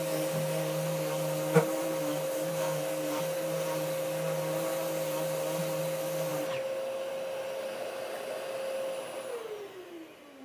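Uneeda 5-inch EKASAND random orbital electric sander running and sanding wood, with no dust extraction hooked up. About two-thirds of the way through the lower part of its sound stops, then the motor is switched off and its whine falls in pitch as it winds down near the end.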